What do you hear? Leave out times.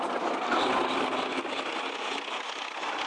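Soviet-built tank driving past close by, its diesel engine running hard under a dense, continuous crackle and clatter of the steel tracks.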